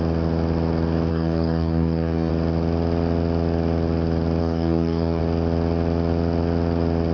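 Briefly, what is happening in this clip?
Zenith STOL CH801's engine and Hartzell constant-speed propeller running steadily at cruise power in flight, heard close up from a float-mounted camera.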